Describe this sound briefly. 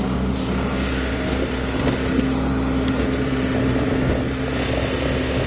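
Neuson 6003 excavator's diesel engine running steadily, with a few sharp knocks.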